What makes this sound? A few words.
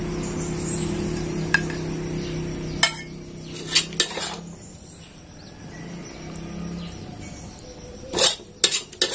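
wok spatula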